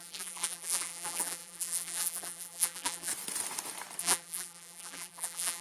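Plastic mailer envelope and the plastic wrapping inside crinkling and rustling as hands open it and pull out the contents. The crackles are irregular, with a few sharper ones now and then.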